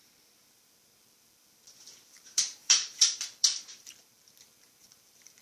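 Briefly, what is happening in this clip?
Siberian Husky eating fish off chopsticks: scattered short clicks and smacks of its mouth and teeth on the sticks and the food.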